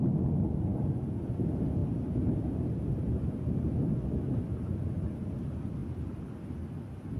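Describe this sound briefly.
A long roll of thunder.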